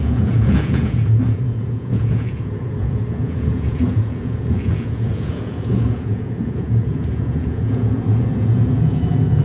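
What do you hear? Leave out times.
NF6D low-floor tram running, heard from inside the car: a steady low rumble of wheels on rail, with a faint motor whine that rises and falls now and then and a few light clicks from the track.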